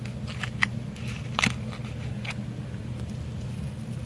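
A few faint clicks and crinkles of a clear plastic coin holder being handled and set down, over a low steady hum.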